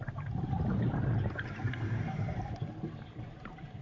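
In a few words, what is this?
scuba bubbles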